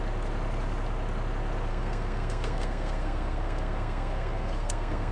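Lobster boat's engine running with a steady low rumble. A few sharp clicks sound about two and a half and four and a half seconds in.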